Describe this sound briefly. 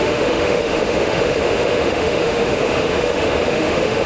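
Steady drone of a KC-135 tanker aircraft in flight, heard in the boom operator's pod: engine and airflow noise that holds unchanged throughout.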